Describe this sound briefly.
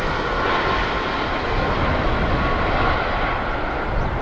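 Boeing 757-200 jet airliner's engines on final approach.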